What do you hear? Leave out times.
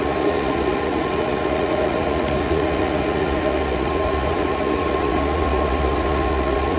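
Daiden MIG130 MIG welder running with its wire-feed motor at the lowest speed, pushing wire through the torch: a steady fan-like hum with two steady whining tones.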